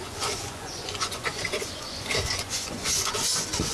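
Handling noise from a small wooden and aluminium speaker box being turned over in the hands and set down on the desk: scattered rubbing and scraping, with a few light knocks near the end as it is put down.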